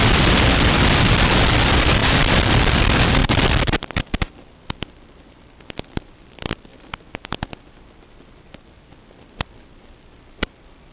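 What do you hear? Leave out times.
Loud static hiss from an analog FPV video receiver's audio channel, the sign of a weak, breaking-up video link.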